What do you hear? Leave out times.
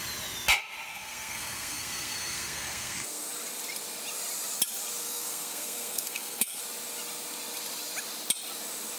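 Hydraulic torque wrenches breaking out flange nuts.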